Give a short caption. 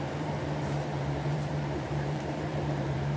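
Electric fan running with a steady hum, a few faint clicks over it.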